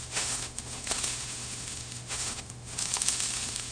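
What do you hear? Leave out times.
Hands kneading and stretching microfloam slime, glue slime packed with tiny foam balls, giving a dense crunchy crackling as the beads are squeezed and pulled.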